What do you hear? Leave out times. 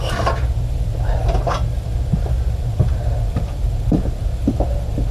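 Barbell and iron weight plates clinking and knocking lightly a few times.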